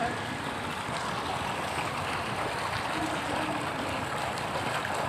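Swimming-pool water sloshing and trickling as children wade through it, a steady wash of water noise.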